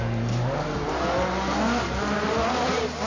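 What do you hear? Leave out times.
Ford Escort Mk2 rally car engine accelerating hard at full throttle.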